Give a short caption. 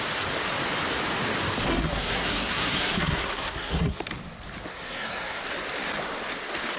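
Fast, swollen river rapids rushing around a whitewater kayak as it runs downstream, a steady loud rush of water with occasional short splashes.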